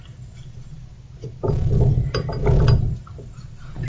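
Thin paper napkin rustling and crinkling under the hands as it is folded over the glued bottom of a glass jar, in one stretch of a second and a half in the middle.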